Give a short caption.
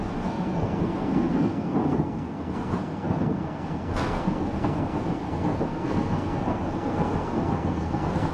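Tram running along the track, heard from inside the car: a steady rumble of wheels and running gear with clattering over the rails.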